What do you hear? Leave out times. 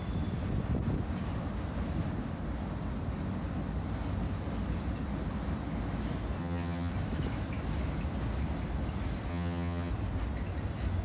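Long CSX freight train of boxcars and tank cars rolling across a steel truss railroad bridge.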